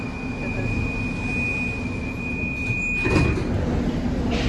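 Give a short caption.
Metro train stopped at a station.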